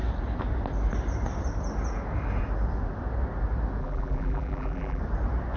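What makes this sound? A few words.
bird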